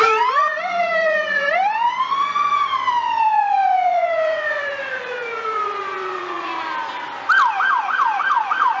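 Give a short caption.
Police car and fire engine sirens sounding together.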